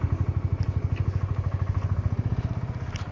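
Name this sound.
engine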